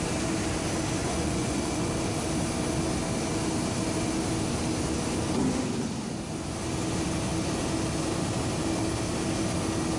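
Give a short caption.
Steady drone of polypropylene staple fiber production-line machinery running.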